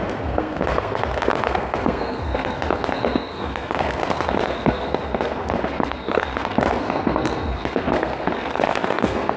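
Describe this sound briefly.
Many fireworks and firecrackers going off at once, bangs and crackles near and far overlapping without a pause.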